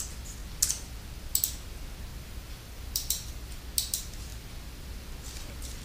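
A handful of faint, sharp clicks from a computer keyboard and mouse buttons, scattered a second or so apart, some coming in quick pairs.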